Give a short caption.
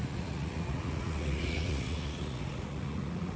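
Road traffic passing close by: a steady low engine drone from cars and a bus on the road.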